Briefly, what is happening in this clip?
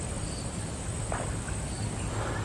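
Insects trilling steadily at a high pitch in the grass.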